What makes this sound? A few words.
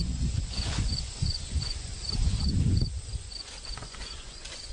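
cricket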